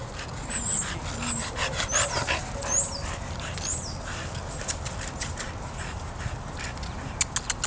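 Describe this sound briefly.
A dog giving a few short, high, rising whimpers in quick threes, between bursts of rapid sharp ticking sounds.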